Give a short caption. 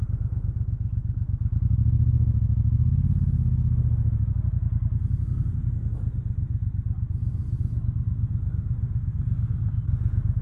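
2018 Triumph Bonneville Speedmaster's 1200 cc parallel-twin engine running at low revs with a steady pulsing exhaust.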